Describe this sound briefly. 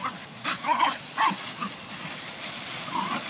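Two Border Terriers play-fighting, giving short high yaps.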